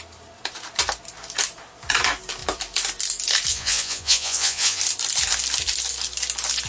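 Clear plastic shrink wrap crinkling and crackling as it is torn and peeled off a small plastic toy carrier box. The crackling is sparse at first and grows denser and louder about two seconds in.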